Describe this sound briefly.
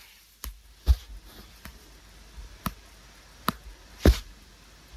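Fingertip taps on an iPad touchscreen: a handful of light, irregular taps.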